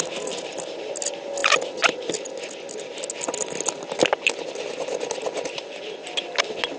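A small wrench turning and tapping a bolt on a metal fixture plate: scattered metallic clicks and light scrapes, with one sharp click about six and a half seconds in.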